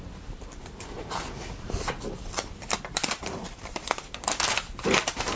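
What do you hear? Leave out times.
A cardboard phone box being handled and opened, with irregular scraping and rustling and a few sharp clicks.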